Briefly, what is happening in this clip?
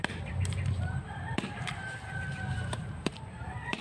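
Sharp knocks of a bolo knife striking a hand-held coconut, about seven at an uneven pace, as the shell is cracked open.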